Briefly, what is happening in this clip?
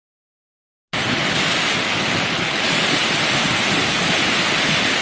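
Muddy flash-flood water rushing under a concrete road bridge, a steady loud rush.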